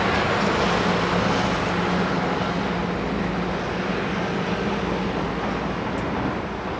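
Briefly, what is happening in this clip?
Taipei Metro Bannan line electric multiple-unit train running along the track as it pulls out of the depot. The running noise.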